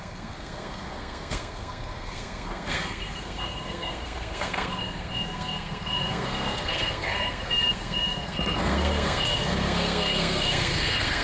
Hulin St., Xinyi Dist. - Traditional markets
7 November 2012, 06:46